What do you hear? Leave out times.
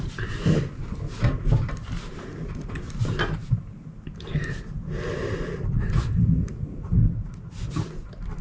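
Pen writing quickly on workbook paper: a continual run of short scratching strokes and taps as answers are jotted down one after another.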